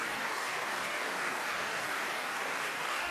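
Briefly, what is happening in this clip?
A last piano note dying away.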